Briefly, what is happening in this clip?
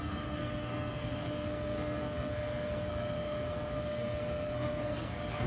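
1998 TRUMPF TrumaBend V170 hydraulic press brake running.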